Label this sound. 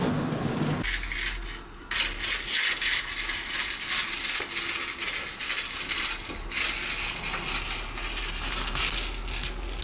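wooden house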